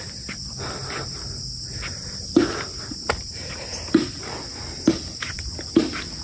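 Footsteps on a paved road at a steady walking pace, about one step a second, starting about two seconds in, over a steady high-pitched drone of insects.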